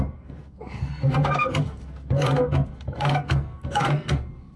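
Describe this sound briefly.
Dump truck's diesel engine idling steadily.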